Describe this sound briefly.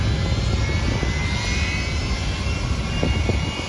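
Airbus A320-family airliner's twin jet engines at high thrust on the runway.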